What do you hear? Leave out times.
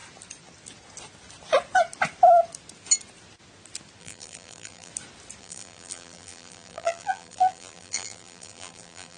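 Cat making short mewing calls while eating from a plate.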